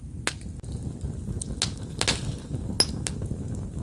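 About six short, sharp snaps and clicks, the loudest about two and three seconds in.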